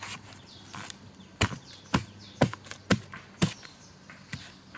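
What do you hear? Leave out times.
Palm tubers being chopped with a blade.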